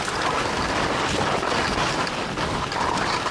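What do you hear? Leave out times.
Wind buffeting a body-mounted camera's microphone and the rough scraping of a fast descent over chopped, tracked-up snow.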